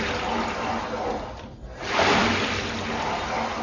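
Water rower's paddle churning the water in its tank: a steady swish that dips and swells again with a new stroke about two seconds in. There is no belt squeal: the belt assembly has been lubricated with WD-40.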